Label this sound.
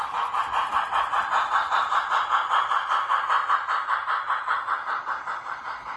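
model train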